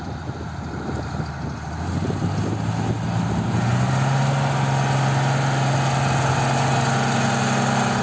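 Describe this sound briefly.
John Deere 3140 tractor's six-cylinder diesel engine running under load while pulling a three-furrow plough, a steady drone.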